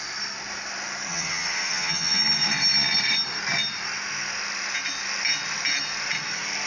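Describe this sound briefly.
Angle grinder with a hoof-trimming disc running with a steady motor whine.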